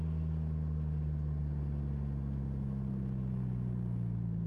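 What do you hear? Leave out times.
Mazda 3's 2.3-litre four-cylinder engine running after it blew, heard from inside the cabin while driving, with a fart-can exhaust. Its note sounds like a Subaru.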